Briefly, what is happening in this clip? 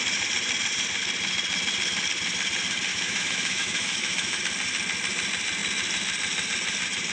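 Homemade wooden-framed bandsaw running steadily, its blade cutting a curve through a thick wooden board.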